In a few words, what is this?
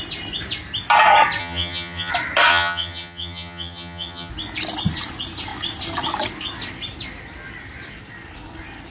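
cooking pots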